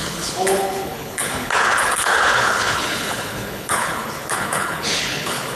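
Table tennis ball clicking sharply a few times, about half a second apart, in the second half, as it is bounced before a serve. A short voice is heard about half a second in, and a louder burst of noise comes about one and a half seconds in.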